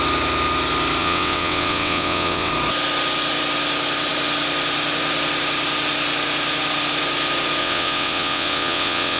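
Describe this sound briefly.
Pressure washer running with a surface cleaner's blasting nozzle spraying high-pressure water onto concrete: a steady hiss of spray over an engine-like drone.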